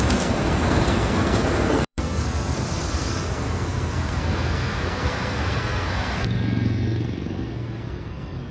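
Steady road-traffic noise, a continuous rumble and hiss, broken by a brief dropout about one and a half seconds in.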